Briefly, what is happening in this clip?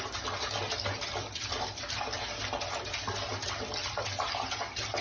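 Tap water running into a sink, splashing as a cat paws at the stream.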